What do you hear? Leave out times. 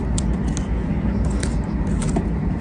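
Light, scattered clicks and taps of paper craft pieces and a plastic glue bottle being handled while gluing, over a steady low background hum.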